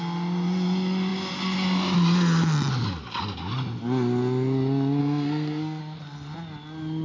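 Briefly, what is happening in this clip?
A historic rally car's engine approaches at high revs and grows louder.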